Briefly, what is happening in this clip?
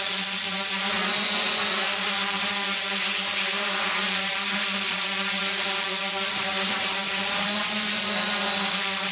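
Multirotor drone's electric motors and propellers running with a steady hum and a high whine, heard close up from the drone-mounted camera.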